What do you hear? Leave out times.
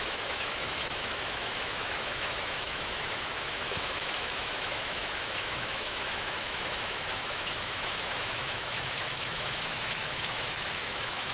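Steady rain falling: an even, unbroken hiss with fine scattered drop ticks through it.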